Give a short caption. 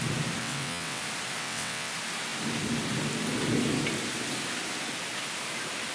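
Steady rain.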